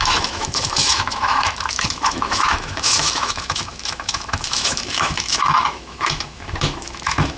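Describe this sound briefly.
Polymer holster and nylon duty belt being handled: rustling of the webbing with irregular plastic clicks and knocks as the holster's clip attachment is worked onto the belt.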